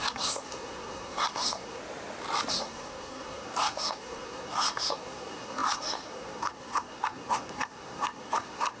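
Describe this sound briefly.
Kitchen knife cutting on a wooden cutting board.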